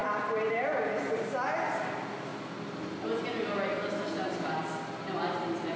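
A person talking, in two stretches with a short pause a little past the middle; no other sound stands out.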